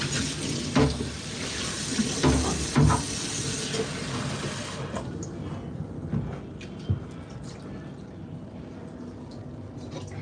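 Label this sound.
kitchen sink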